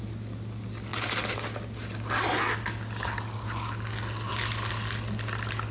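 A silicone zippered pencil case being handled and opened, with a short scratchy zip and a sharp click about two and a half seconds in, then a faint crackly patter as small sequins and beads are shaken out of it onto slime. A steady low hum sits underneath.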